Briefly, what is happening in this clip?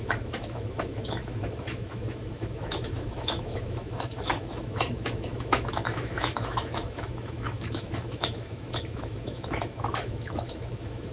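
Close-miked chewing of food with the mouth closed: a steady run of small wet mouth clicks and soft crunches, over a faint low hum.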